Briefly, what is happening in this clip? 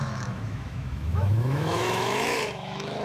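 Sports car engines revving as the cars accelerate past, the pitch sweeping up and down.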